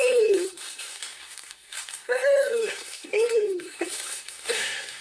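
A woman laughing, once at the start and in two more short bursts midway, while a small paper-wrapped advent calendar gift crinkles as it is unwrapped by hand.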